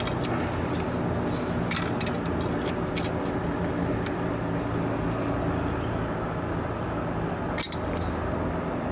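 A few short metallic clicks as tongue-and-groove pliers grip and turn a brass hose fitting being tightened onto a pipe; the sharpest click comes near the end. A steady low hum runs underneath.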